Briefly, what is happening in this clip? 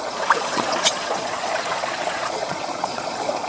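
Shallow rocky mountain stream running and trickling over stones, steady throughout.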